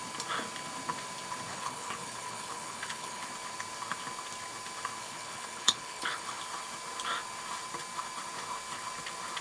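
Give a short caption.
Close-miked mouth sounds of a person chewing spicy instant noodles: scattered soft wet smacks and clicks.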